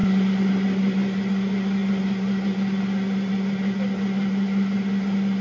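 Ninja blender running steadily on low speed, puréeing carrots, Greek yogurt and pumpkin into a smooth mix, with an even motor hum that holds one pitch throughout.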